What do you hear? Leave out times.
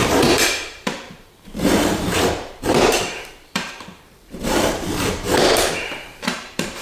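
Snap-off utility knife with a carbide blade scoring hardboard along an aluminium straight edge.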